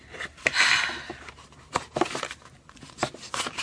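Thin plastic card sleeves being handled as photocards are slid into them: a short rustle about a second in and a few light clicks.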